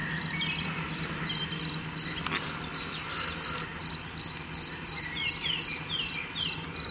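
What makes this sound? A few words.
insect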